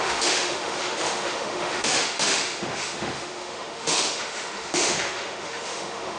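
Boxing gloves landing in sparring: about five sharp smacks spread over a few seconds, two of them in quick succession near the middle, over a steady low hum.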